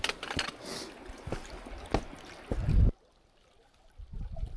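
Water splashing and lapping at a lake's edge, with irregular sharp clicks and wind buffeting the microphone; the sound cuts off suddenly about three seconds in, leaving a quieter wind rumble.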